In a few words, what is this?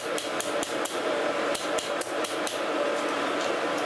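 hammer on anvil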